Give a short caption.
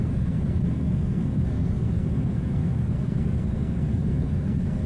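Steady, unchanging low rumbling noise, like a constant machine or engine drone.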